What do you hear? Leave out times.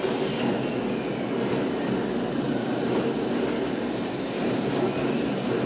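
Large hydraulic blow-moulding machine for plastic drums running: a loud, steady machine hum with a thin high whine held over it.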